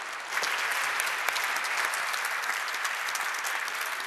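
An audience applauding; the clapping grows louder about half a second in and then holds steady.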